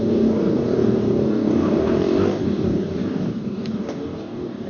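A motor vehicle engine running close by, loud at first and fading away after about two and a half seconds. A couple of sharp clicks come near the end.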